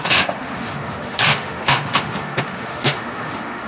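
A portable single-burner butane camp stove being handled: a series of about six sharp clicks and knocks as its case and the hinged cover of its canister compartment are opened.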